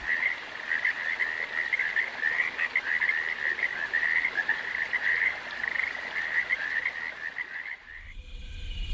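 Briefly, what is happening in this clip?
Frogs calling in a tropical chorus.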